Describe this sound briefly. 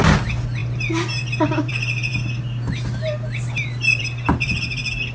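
Repeated short, high chirps and quick warbling trills, bird-like, over a steady low hum.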